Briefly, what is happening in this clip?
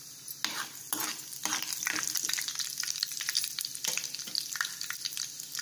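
Mustard seeds, chana dal and cumin frying in hot oil in a kadai.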